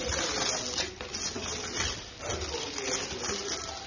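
Honeycomb kraft paper packing wrap rustling and crinkling as it is handled and lifted out of a cardboard box.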